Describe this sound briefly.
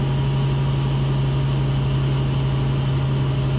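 Aquila A211 GX light aircraft's Rotax 912 engine and propeller running at a steady power setting, a loud, unchanging drone with a deep hum and a thin steady whine above it.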